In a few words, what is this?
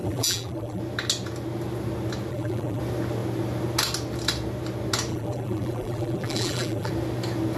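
wrench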